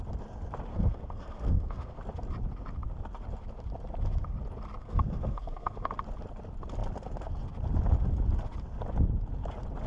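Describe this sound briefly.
Mountain bike rolling over a rocky, gravelly dirt trail: a steady low rumble from the tyres and bumps on the camera, with an irregular clatter of stones and rattling bike parts.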